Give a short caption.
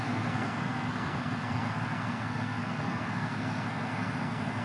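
Hitachi EX220 excavator's diesel engine running steadily.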